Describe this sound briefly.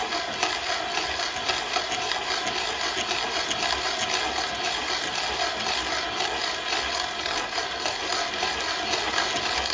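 Hand brace turning an auger bit through a pine board: a dense rasping as the bit shaves the wood, with fine rapid ticks.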